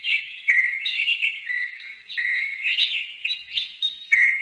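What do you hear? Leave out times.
Lovebird chirping in quick, dense runs of high chirps.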